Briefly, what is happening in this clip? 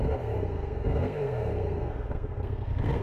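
Yamaha MT-07's parallel-twin engine pulling through the gears, its pitch climbing and dropping again and again with each shift.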